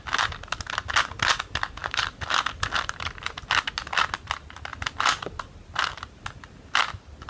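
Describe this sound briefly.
A plastic Rubik's cube turned quickly by hand, its layers clicking and clacking in rapid runs.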